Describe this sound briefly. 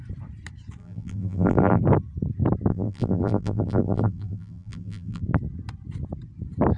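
A football being juggled: a run of irregular light taps of foot on ball, with children's voices chattering over it.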